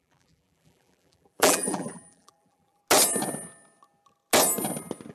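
Three shots from a Remington V3 TAC-13 semi-automatic 12-gauge firing 3-inch high-velocity steel shot shells, about a second and a half apart. Each shot is followed by metallic ringing from struck steel targets.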